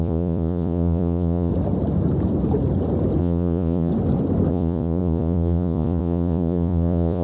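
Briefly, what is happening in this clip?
Underwater reef ambience picked up through a camera housing: a steady low rushing of water with faint crackling.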